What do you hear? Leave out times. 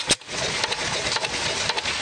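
Antique single-cylinder stationary gas engine running steadily, its flywheels and crank turning as it drives a small belt-driven thresher.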